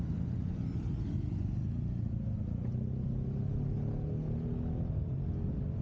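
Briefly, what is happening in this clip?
Motorcycle engine running under way.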